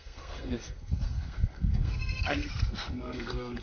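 Sheep bleating, a few drawn-out calls in the second half, over a low rumbling noise.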